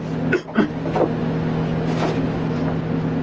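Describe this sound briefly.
Cordless drill driving screws into plywood and MDF parts in short bursts.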